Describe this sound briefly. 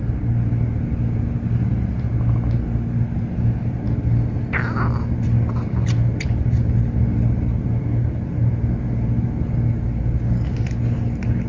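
Mother cat purring steadily and low while her newborn kittens nurse against her.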